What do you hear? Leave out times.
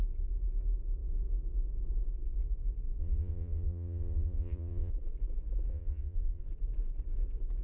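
Toyota Land Cruiser HDJ80's 4.2-litre straight-six turbo-diesel running steadily under way on a rough gravel track, heard from inside the cab as a deep, even rumble. A few sharp knocks from stones hitting the underside come through.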